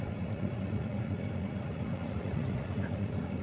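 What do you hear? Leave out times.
A steady low hum with a few faint ticks.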